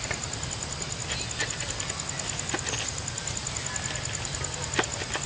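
Outdoor ambience: a steady low rumble with a faint, evenly pulsing high tone and a few sharp clicks, one about two and a half seconds in and one about five seconds in.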